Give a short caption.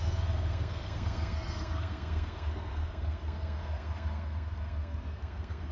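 BNSF intermodal freight train passing.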